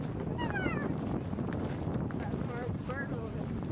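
Wind rumbling on the microphone, with a few short high-pitched voices gliding up and down about half a second in and again around three seconds in.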